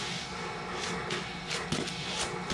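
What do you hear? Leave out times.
Nitrile-gloved hands rubbing wet epoxy resin into a cardboard rocket body tube: faint scuffing and rustling with many small scattered clicks and taps as the hands slide and turn the tube.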